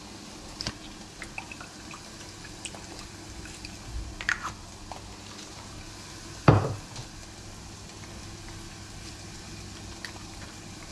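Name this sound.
frying pan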